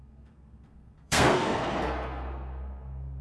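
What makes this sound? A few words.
rifle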